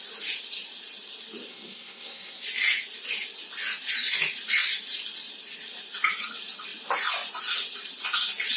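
A domestic cat chewing a juicy piece of watermelon: quiet, irregular wet chewing and chomping, in quick clusters of short smacks.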